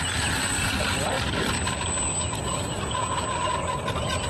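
FMS Ranger 1220mm electric RC plane taxiing on the runway, with a steady squeal setting in about two and a half seconds in and holding. Beneath it is a low steady rumble.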